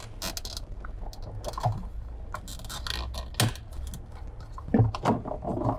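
Plastic refrigerator sensor cover and interior panel being fitted by hand: light clicking and rattling, with one sharp snap about three and a half seconds in as a part clicks into place.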